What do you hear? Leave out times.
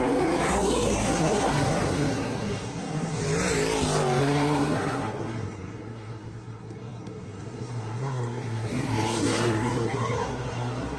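Dirt modified race cars racing around a dirt oval, their engines rising and falling in pitch as cars pass by one after another.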